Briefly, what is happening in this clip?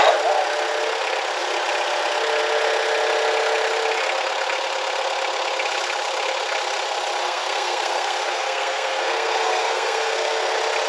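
Skid-steer loader's engine running steadily while its forks lift and hold a post, with a tone that comes and goes several times.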